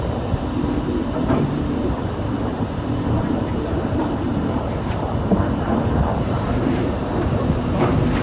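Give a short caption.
Crane engine running steadily while it holds a suspended load: a constant low drone with a steady hum.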